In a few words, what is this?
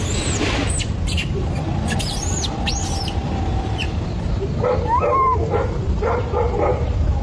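baby monkey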